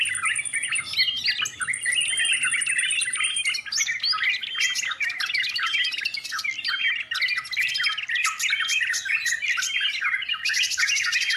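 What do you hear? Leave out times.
Yellow-vented bulbuls calling noisily: a dense, unbroken stream of rapid chirps and chatter with no pause.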